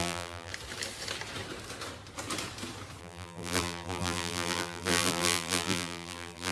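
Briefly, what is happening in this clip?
Mini pigs grunting with short squeals, mixed with rustling noises from one of them moving about in a gift box.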